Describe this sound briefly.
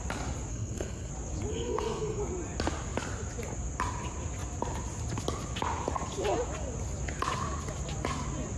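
Pickleball paddles hitting a plastic pickleball in rallies: sharp pops at irregular intervals, some close and loud, others fainter from neighbouring courts, with the ball bouncing on the hard court.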